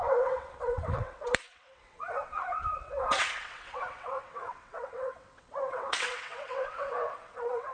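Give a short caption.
A pack of American foxhounds baying on a deer's trail, many voices overlapping.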